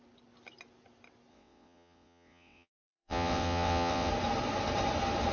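A few faint clinks of glassware. Then, after a cut, a magnetic stirrer plate runs loud and steady, a whirring hum with one clear mid-pitched tone, as it stirs the flask to dissolve the benzophenone.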